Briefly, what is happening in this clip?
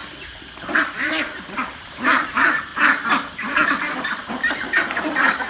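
A flock of young domestic ducks quacking and calling continuously, many voices overlapping.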